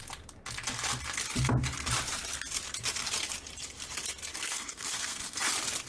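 Foil wrapper of a baseball card pack being picked up and torn open by hand: a run of irregular crackling and crinkling rustles, loudest about one and a half seconds in, with a short sharp crackle near the end.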